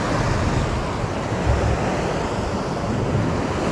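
Sea surf washing steadily on the shore, with wind buffeting the microphone in low gusts.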